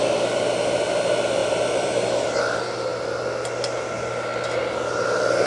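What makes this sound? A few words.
hair dryer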